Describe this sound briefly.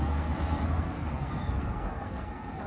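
Road traffic.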